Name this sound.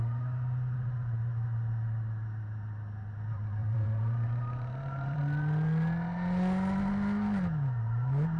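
motorcycle engine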